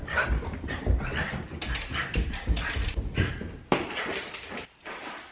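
A small dog's sounds close to the microphone as footsteps thud down carpeted stairs, about two steps a second.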